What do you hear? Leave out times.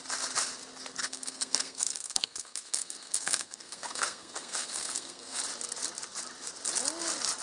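Nylon fabric of a Coleman Tough Dome 2725 tent rustling and crinkling in irregular strokes as it is unfolded and smoothed out over the ground sheet, with light scrapes and knocks.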